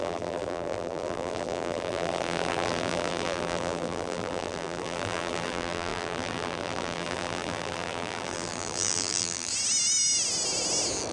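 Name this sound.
surf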